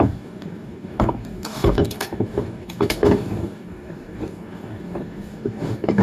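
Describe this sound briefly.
Handling noise from a pneumatic sign stapler: irregular clicks, knocks and clatter as the tool is turned over and its parts are worked over a hard plastic carry case.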